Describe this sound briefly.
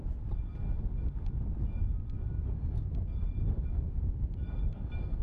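Train rolling past close by, the Soo Line 1003 steam-hauled charter train: a heavy, steady rumble of wheels on rail with scattered clanks and short high-pitched squeals from the wheels.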